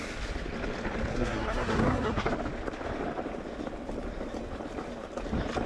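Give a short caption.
Mountain bike descending a rough singletrack: wind buffeting the action camera's microphone, with tyres running over stones and the bike rattling and knocking over bumps throughout.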